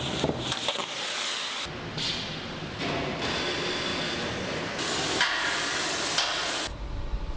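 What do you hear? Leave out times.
Metalworking shop noises in quick succession.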